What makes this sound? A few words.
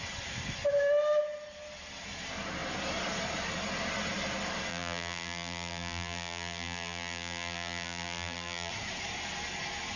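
steam locomotive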